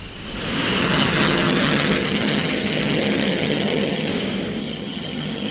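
Jet fighter aircraft flying past, a steady rushing jet noise that swells about a second in and then slowly eases off.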